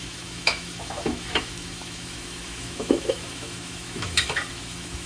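Chopped onions and spice paste sizzling steadily in a frying pan, with a few short clicks and scrapes scattered through.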